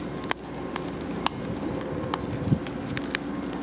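A small wood fire crackling in an Emberlit stove: twigs pop and snap at irregular moments, several times over a few seconds, while sticks are handled at the stove. A faint steady low hum runs underneath.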